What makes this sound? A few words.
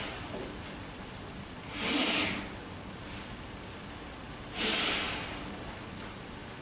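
breathing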